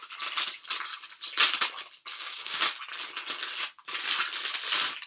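Crinkly foil wrapper of a blind-box mystery figure being handled and pulled open, in a run of irregular crackling bursts.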